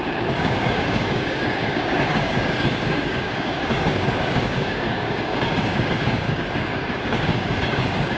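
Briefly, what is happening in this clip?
A long passenger train's coaches rolling past at speed: the wheels run on the rails with a steady, loud clatter over the rail joints.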